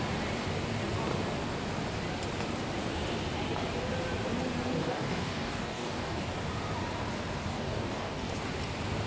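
Steady, noisy hubbub of an indoor swimming arena during a race, with faint voices in it now and then.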